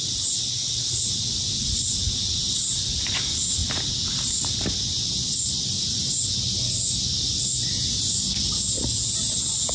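A high-pitched insect chirp repeating about every three-quarters of a second over a steady hiss, with a few faint clicks.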